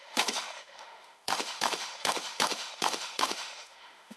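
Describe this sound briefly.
SIG Sauer P226 pistol fired in rapid strings.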